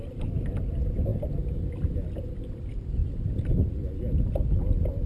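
Small waves lapping and slapping against the hull of a bass boat, with wind buffeting the microphone as an uneven low rumble and a faint steady hum underneath.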